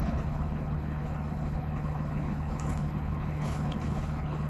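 Fire engine's engine running steadily down the street, a low even drone.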